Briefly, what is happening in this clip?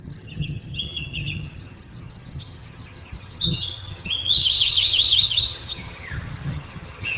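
Crickets chirping in a steady, high-pitched pulsing trill throughout.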